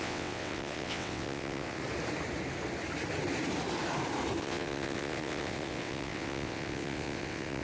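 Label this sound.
ocean waves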